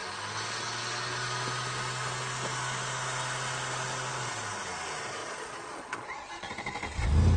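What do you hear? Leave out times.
Off-road Range Rover P38 engine running with a steady low hum and hiss.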